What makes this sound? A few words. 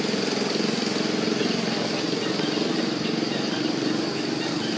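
engine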